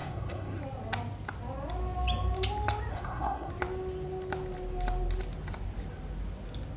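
Sparse small clicks and ticks of a precision screwdriver turning the case screws out of a Samsung B310E's plastic back, with faint wavering tones in the background.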